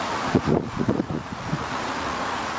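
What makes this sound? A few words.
wind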